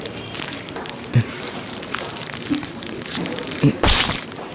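Plastic biscuit wrapper crinkling and rustling as it is handled and opened, with one loud, short crackle about four seconds in.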